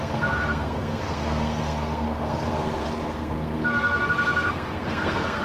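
A ringing made of two steady high tones, heard briefly about half a second in, then again about three and a half seconds in with a fast pulse, and once more near the end, over a steady low rumble.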